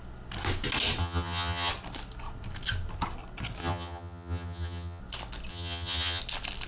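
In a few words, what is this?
plastic wrapping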